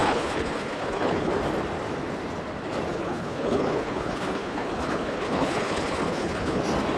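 Autorack freight cars rolling past on a CSX manifest train, a steady rumble of steel wheels on rail with occasional clicks.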